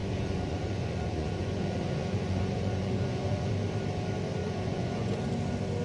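Interior running noise of a Queensland Rail electric multiple unit car in motion: a steady electric hum with several held tones over even running noise from the wheels and track.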